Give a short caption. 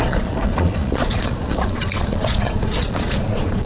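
Close-miked chewing of a mouthful of butter chicken and fried rice eaten by hand: wet mouth sounds with many short sharp smacks and clicks at an uneven pace. A steady low hum lies underneath.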